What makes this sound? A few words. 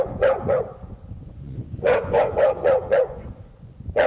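dog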